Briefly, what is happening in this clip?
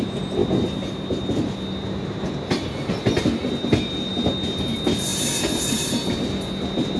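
Indian Railways passenger coaches running over the track, heard at an open door.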